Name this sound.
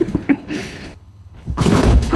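thump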